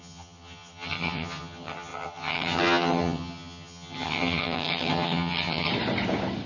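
Pittsburgh engine hoist with a 1985 Chevrolet C10 pickup bed hanging from it, rolled back across gravel as the bed is pulled off the frame: metal rattling and scraping, one loud clunk near three seconds in, then a steady stretch of rattling and rolling.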